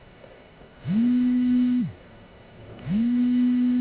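A small motor buzzing in two spells, each about a second long and a second apart; each one rises in pitch as it starts and falls as it stops.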